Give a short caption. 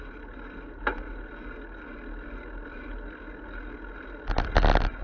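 Wind rumble and riding noise on a bicycle-mounted camera as the bike pulls away from a stop and rides along a concrete path.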